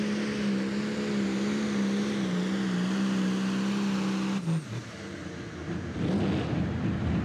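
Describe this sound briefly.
Pulling tractor engines running at full throttle under load.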